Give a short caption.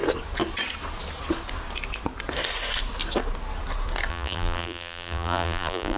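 Close-miked eating of spicy beef bone marrow: a metal spoon clicking and scraping against the marrow bones.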